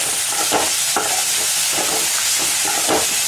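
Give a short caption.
Chopped green beans frying with a steady sizzle in a metal pan while a spoon stirs them, scraping against the pan again and again.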